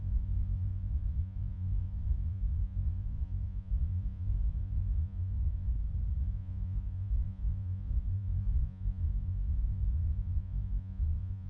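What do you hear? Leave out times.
Loud, steady low rumble of a ro-ro passenger ferry's engines while it is under way, heard from the stern deck.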